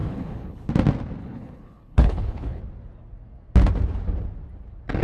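Aerial firework shells bursting with sharp bangs, about five in quick succession at roughly one-second intervals. Some bangs are doubled or tripled cracks, and each trails off in a long rolling echo.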